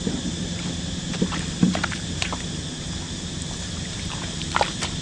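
Bare feet and hands sloshing in shallow, muddy rice-paddy water: a few small, scattered splashes and squelches over a steady faint hiss.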